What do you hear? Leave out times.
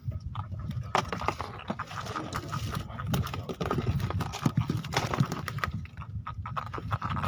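Freshly caught scad flapping and slapping on a wooden boat deck: rapid, irregular taps and knocks, over a steady low rumble.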